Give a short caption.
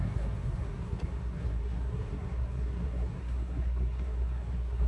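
Semi truck's diesel engine and road noise heard inside the cab while driving.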